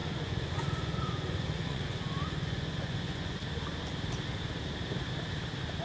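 Outdoor ambience: a steady low rumble with a constant high drone above it, and a few short, thin whistled calls in the first half.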